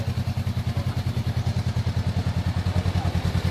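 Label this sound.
motorcycle engine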